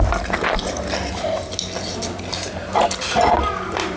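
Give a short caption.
Close-miked eating sounds: chewing and mouthing of food, with scattered short clicks and clinks of chopsticks and utensils against a metal tray.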